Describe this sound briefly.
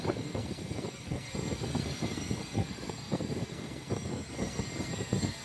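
CNC vertical machining centre running: a steady mechanical rushing noise with a faint high whine held throughout.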